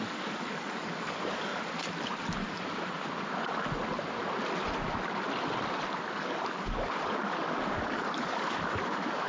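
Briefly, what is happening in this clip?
Steady rush of a shallow creek running over a riffle, with a few faint clicks.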